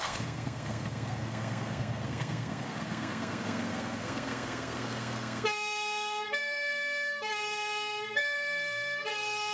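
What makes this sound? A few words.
fire truck siren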